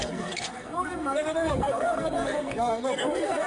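Outdoor crowd chatter: many voices talking over one another, with a couple of brief sharp clicks about half a second and half a second in.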